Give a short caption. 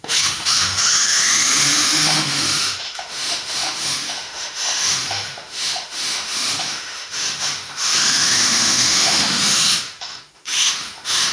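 Toy RC rock crawler's small electric motor and gearbox whining, rising and falling, with its tyres scrubbing on a smooth tile floor. The sound comes in bursts with brief stops as the throttle is worked.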